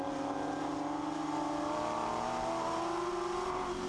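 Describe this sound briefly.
Ford Mustang Trans-Am race car's V8 engine at racing speed, heard from inside the cabin.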